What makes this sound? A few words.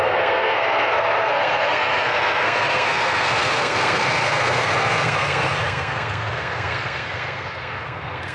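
jet airliner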